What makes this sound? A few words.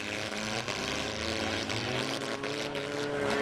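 car engine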